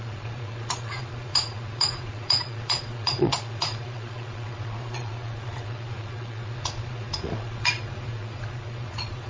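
Metal spoon clinking against a porcelain bowl while scooping out the last of the cereal and milk: a quick run of about eight sharp, ringing clinks, then a few more a few seconds later.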